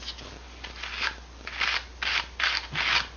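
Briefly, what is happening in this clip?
Two dog brushes used as hand cards, drawn against each other through dog hair to card it for spinning.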